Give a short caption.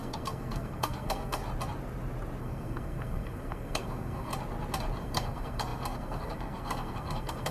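Bursts of rapid, faint ticking and crackling from an ultrasonic probe driven by a function generator in a beaker of water.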